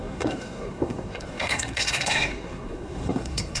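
A metal utensil clinking and scraping against a frying pan as fish fillets are lifted out: a click about half a second in, a longer scrape around the middle, and several light clicks near the end.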